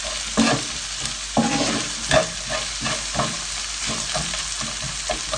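Wooden spatula stirring and scraping noodles and vegetables around a non-stick wok, about two or three strokes a second, over the steady sizzle of the food frying.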